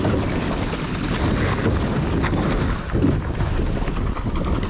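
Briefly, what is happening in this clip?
A boat under way on open water, its noise mixed with heavy wind buffeting the microphone.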